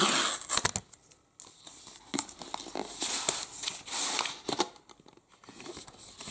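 Kindle Paperwhite's cardboard box being torn open along its pull strip: several rough tearing rips, the loudest from about half a second to half a second in, with crinkling and small taps from handling the box.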